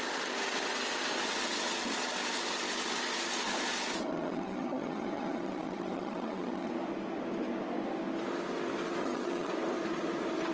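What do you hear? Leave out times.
Banknote processing and packaging machinery running, with a dense rasping rush of notes feeding through rollers.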